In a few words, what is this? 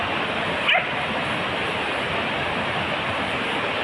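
dog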